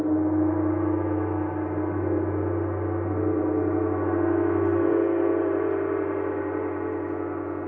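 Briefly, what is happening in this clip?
Gong on a floor stand sounding as a continuous wash of many overtones.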